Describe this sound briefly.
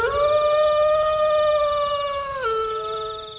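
A dog howling.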